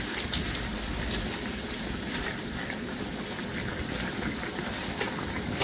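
Chicken adobo, chicken pieces in soy sauce and vinegar, sizzling steadily in a nonstick frying pan on the stove. A few light taps from the stirring spatula come in the first second, and there is a single sharp knock near the end.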